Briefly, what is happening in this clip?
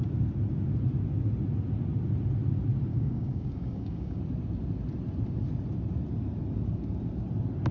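Airliner cabin noise in flight: a steady, loud low rumble of jet engines and airflow heard from a window seat.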